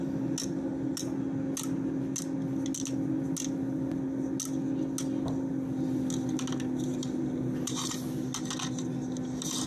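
A steady hum with sharp, evenly spaced ticks, a little under two a second, that become less regular in the second half.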